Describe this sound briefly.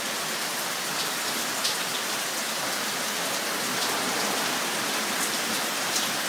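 Heavy downpour falling steadily on leaves and wet paving, with a few sharper drop strikes now and then.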